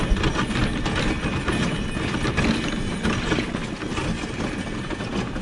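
Two horses pulling a sleigh along a snow-packed track: a dense, steady run of hoofbeats mixed with the rattle and creak of harness and sleigh.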